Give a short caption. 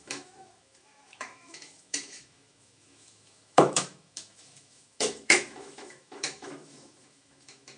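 A metal serving spoon scraping and clanking against a large aluminium cooking pot and a plate as cooked greens are dished out, in scattered sharp knocks with quiet gaps between.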